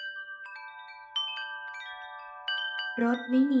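Chimes ring out in a cascade of clear, sustained tones, struck afresh several times and left to ring on. A voice starts reading over them near the end.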